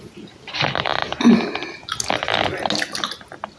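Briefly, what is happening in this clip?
Soft, damp boiled peanut shells being split open by hand and the peanuts chewed.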